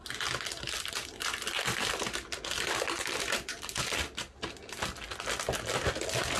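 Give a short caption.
Clear plastic packaging sleeve crinkling, with paper rustling, as a 12 x 12 pad of patterned scrapbook paper is slid out of it by hand.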